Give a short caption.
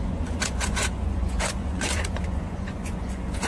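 Prairie dogs gnawing puffed rice cakes: irregular crisp crunches and snaps, sometimes several in quick succession, over a faint steady low hum.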